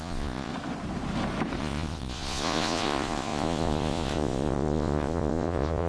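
Wind buffeting the microphone of a camera moving fast downhill, a heavy steady rumble. Under it is the hiss of a rider sliding over packed snow, which swells about halfway through.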